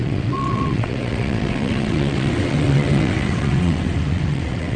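A steady low engine hum, as of a motor vehicle running, with one brief high squeak about half a second in.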